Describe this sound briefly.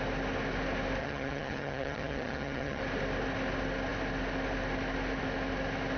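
Steady engine noise from idling military vehicles.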